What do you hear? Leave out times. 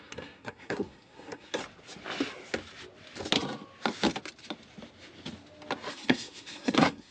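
Corrugated plastic hoses being handled and shifted against a van's underbody: irregular clicks, knocks and rubbing.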